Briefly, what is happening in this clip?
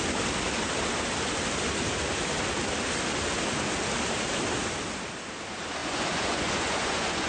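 Steady rushing of a swollen, muddy stream in flood.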